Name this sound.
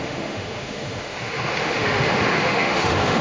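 ocean waves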